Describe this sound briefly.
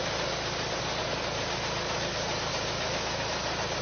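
Small walk-behind rice combine harvester running steadily while it cuts and threshes standing rice: a loud, even mechanical noise of its engine and threshing drum.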